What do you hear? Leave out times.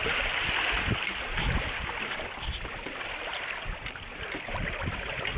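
Water rushing and lapping along a sailing canoe's hull as it sails, a steady hiss, with irregular low rumbles of wind on the microphone.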